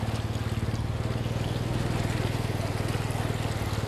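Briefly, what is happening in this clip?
A 2009 Suzuki Shogun RR moped's engine running steadily as it wades through floodwater about a foot deep, its front wheel throwing up a constant rush of splashing water.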